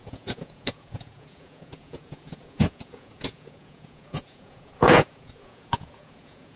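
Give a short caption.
Scattered light taps and clicks of a tiny seasoning shaker and miniature chicken drumsticks being handled on a plastic cutting board.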